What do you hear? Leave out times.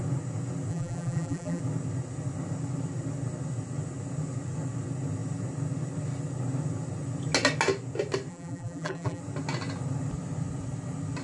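Steady low roar of a gas stove burner heating a steel pot of milk tea.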